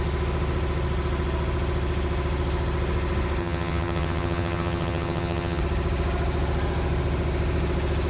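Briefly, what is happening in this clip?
Six-spindle CNC needle winding machine for brushless-motor stators running: a steady mechanical running noise over a low, even hum, with no change in speed.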